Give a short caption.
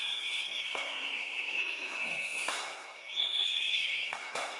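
Handheld firework fountains on poles, spraying sparks with a whistling tone that falls slowly in pitch. Several whistles overlap.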